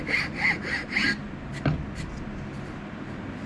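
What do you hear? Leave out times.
Triangle file rasping grooves into a knife handle clamped in a vise.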